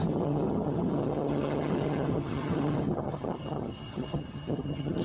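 City street traffic with a bus running close by, under indistinct voices. A thin steady tone sounds for a second or two in the middle, and a short hiss comes near the end.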